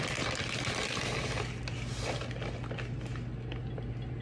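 Plastic bag of shredded cheese crinkling as it is shaken over the dish, stopping about a second in. After that there is a low steady hum and a few faint soft rustles.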